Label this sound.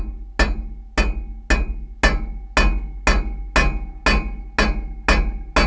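hammer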